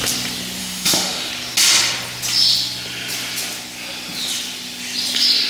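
Footsteps and knocks on entering a building, the loudest a sharp knock about one and a half seconds in, over a steady low hum.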